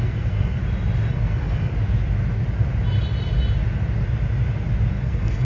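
Steady low background rumble with no distinct events, and a brief faint hiss near the end.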